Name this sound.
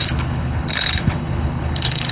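ratchet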